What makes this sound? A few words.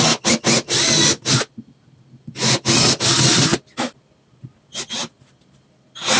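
power drill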